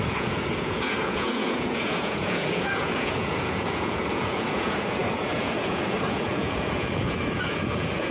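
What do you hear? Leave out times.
Freight train of intermodal container flat wagons rolling past close by: a steady rumble and clatter of steel wheels on the rails.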